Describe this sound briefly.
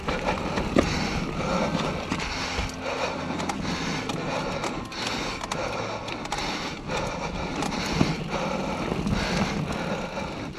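Mountain bike (Norco Range A1) rolling fast down a rocky dirt singletrack: tyres crunching over dirt and stones, with the bike rattling and clattering throughout and a few sharper knocks as it hits rocks.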